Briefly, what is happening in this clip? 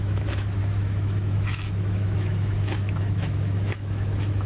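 A steady low hum, the loudest sound, under a high insect trill that pulses fast and evenly, with soft clicks and smacks of chewing and eating by hand.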